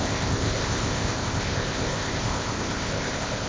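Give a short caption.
Steady running noise of a vehicle: a low engine hum under an even rushing hiss.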